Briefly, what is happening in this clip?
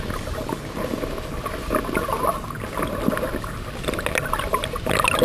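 Muffled water noise from a camera held underwater beside a hooked tarpon.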